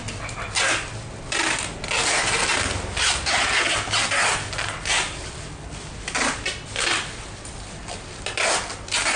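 Clear plastic bags crinkling and rustling in irregular short bursts as dried food is handled and wrapped.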